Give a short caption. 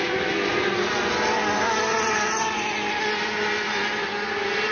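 A field of 600cc micro sprint cars racing on a dirt oval, several high-revving engines running together in a continuous, overlapping drone whose pitch wavers slightly as the cars go around.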